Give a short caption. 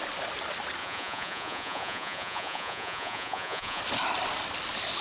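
Steady rush of flowing stream water, with a few soft thumps and faint clicks over it.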